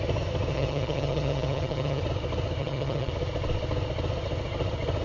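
Harley-Davidson Street Bob's V-twin engine running steadily and low, with no revving.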